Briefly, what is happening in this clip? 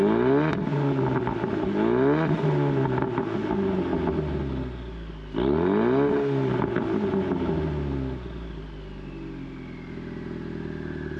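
2019 Ford Mustang EcoBoost's turbocharged 2.3-litre four-cylinder revved in quick blips while parked, heard at its active-valve exhaust tips set to sport mode.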